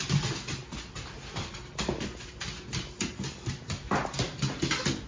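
A pit bull's claws clicking and scrabbling irregularly on a hardwood floor as it plays with a toy, with one brief higher-pitched squeal about four seconds in.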